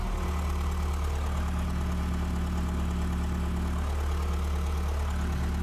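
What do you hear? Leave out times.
Trackless MT5 tractor's engine running steadily.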